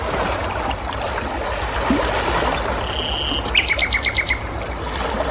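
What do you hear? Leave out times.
Small birds chirping.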